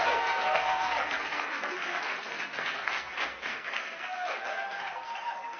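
Audience applauding after a speaker's point, with a few voices calling out near the start and again around four seconds in; the clapping slowly dies down.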